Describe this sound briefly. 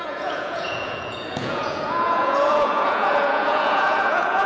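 Indoor futsal play in a reverberant sports hall.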